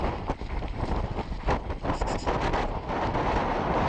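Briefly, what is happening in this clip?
Loud, steady wind buffeting on a jockey's helmet-camera microphone at full gallop, with irregular thuds of galloping hooves on turf beneath it.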